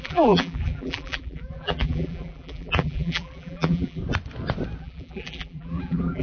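Geese honking from a flock overhead, one call gliding down steeply under half a second in and more short calls through the second half, mixed with several sharp clicks and knocks.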